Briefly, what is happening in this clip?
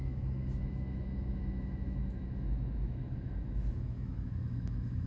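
Car running along a road, heard from inside the cabin: a steady low engine drone and road rumble.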